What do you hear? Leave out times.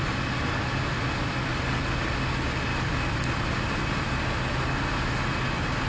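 Steady low rumble of vehicle engines running, with a constant low hum and no breaks or distinct events.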